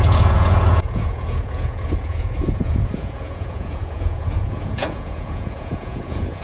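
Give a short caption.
Tractor engine starting: a few clicks and knocks.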